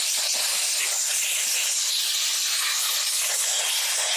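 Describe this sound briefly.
Compressed air hissing from a blow gun as it blows dust and debris off a chainsaw.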